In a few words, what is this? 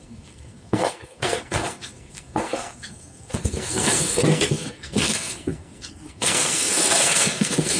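packaging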